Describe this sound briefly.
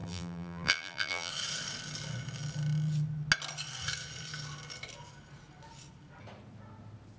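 Steel ball bearings being scooped with a metal spoon from a glass baking dish of acetone, rattling and clinking against the glass and the spoon.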